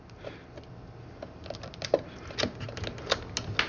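Light, irregular clicks and ticks of a plastic twist-on wire nut being screwed by hand onto the dishwasher's power-cord wires, coming more often from about halfway through.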